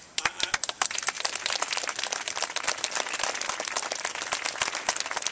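Crowd applauding, many hands clapping at once; it starts a moment in and goes on steadily.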